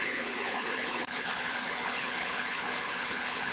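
Handheld hair dryer running steadily, blowing on a cat's fur: an even rush of air over a low motor hum, with a momentary dip about a second in.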